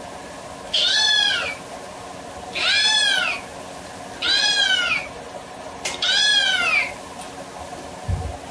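Young kitten meowing four times, high-pitched calls that each rise and then fall in pitch, one about every second and a half. A short soft thump near the end.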